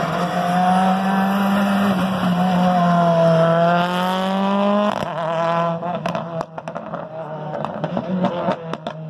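Rally car engine revving hard, its pitch climbing for a couple of seconds and then cutting off abruptly about four and a half seconds in, followed by a run of sharp pops and cracks.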